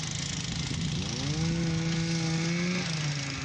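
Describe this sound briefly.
Small go-kart engine revving up and falling back over and over as the kart drives across snow.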